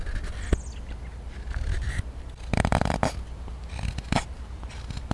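Carving knife slicing thin shavings off wood by hand: a series of short scraping cuts, the longest and loudest about two and a half seconds in.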